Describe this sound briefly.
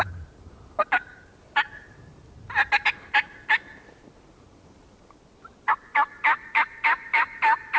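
Turkey yelps blown on a mouth (diaphragm) call, imitating a hen: a few single notes, a short group of four.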